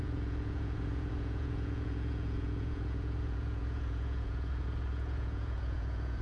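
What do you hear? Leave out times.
Royal Enfield GT 650's parallel-twin engine running steadily at a road cruise, with wind noise over it.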